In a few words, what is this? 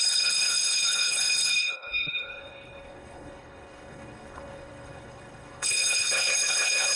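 fire bell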